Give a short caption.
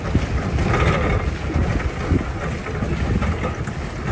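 Steady low rumble of wind on the microphone aboard a moving pedal boat on a lake.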